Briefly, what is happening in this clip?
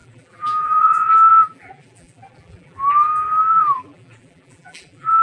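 A collared dove cooing.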